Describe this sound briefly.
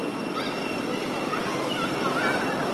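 Steady outdoor background noise.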